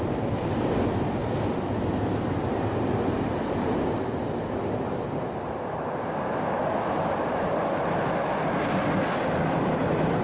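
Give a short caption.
Long freight trains passing through a station at speed: a continuous rumble of wheels on rail.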